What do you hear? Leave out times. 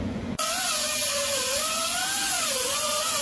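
Low steady shop hum.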